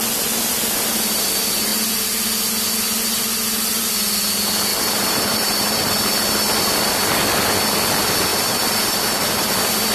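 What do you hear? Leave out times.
The brushless motors and propellers of a DJI S550 hexacopter spinning up for takeoff, heard close up from the camera on its frame.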